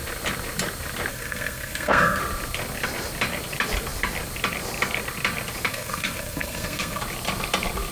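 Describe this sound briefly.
Boat trailer's jockey wheel being wound by its crank handle: a run of faint, irregular metallic ticks from the winding mechanism.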